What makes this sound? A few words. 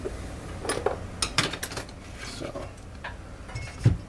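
metal parts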